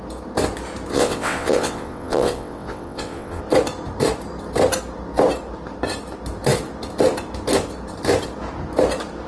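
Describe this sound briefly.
Chinese cleaver chopping red chillies and garlic on a cutting board.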